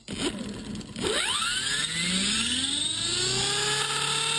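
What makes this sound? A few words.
RC helicopter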